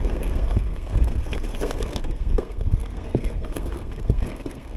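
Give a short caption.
Cube Cross Race gravel bike rolling over a forest dirt trail: tyres on dirt and the bike rattling over bumps, with many small knocks, under a steady low rumble.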